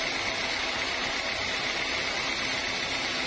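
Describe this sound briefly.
Band sawmill blade running and cutting lengthwise through a large teak log. It makes a steady, unchanging whine over constant sawing noise.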